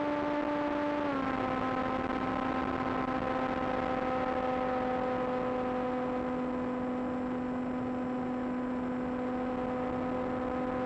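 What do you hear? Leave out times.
Electric motor and propeller of a small foam RC plane droning at a steady pitch over a steady hiss.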